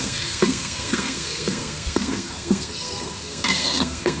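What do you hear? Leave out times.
Red spice paste with tomato pieces frying with a steady sizzle in a metal wok, while a metal spoon stirs it, clinking and scraping against the pan at irregular intervals.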